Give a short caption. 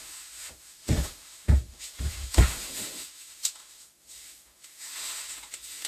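Handling noises in a small kitchen: a string of irregular thumps and knocks, with a couple of sharp clicks, as a person puts on outdoor gear and picks up a backpack.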